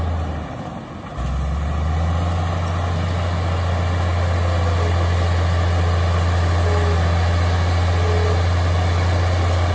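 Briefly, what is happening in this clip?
Komatsu D53A crawler bulldozer's diesel engine running under load while pushing dirt.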